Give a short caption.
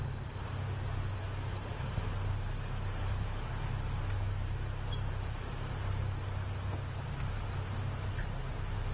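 Steady low hum of a cruise ship's engine while under way, with an even hiss over it.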